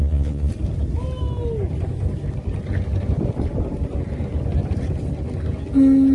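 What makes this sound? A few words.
conch shell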